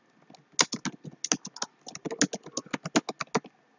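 Computer keyboard typing: a quick, uneven run of keystrokes that starts under a second in and goes on until near the end.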